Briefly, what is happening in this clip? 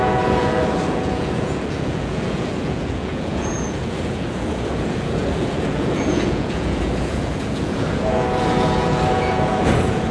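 Autorack freight cars of a CSX train rolling past: a steady rumble and wheel clatter.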